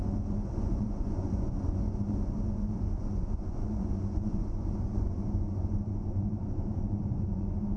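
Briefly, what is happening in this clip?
2013 Dodge Challenger SRT8's 6.4-litre HEMI V8 running at a steady cruise: a low, even engine rumble held at a nearly constant note.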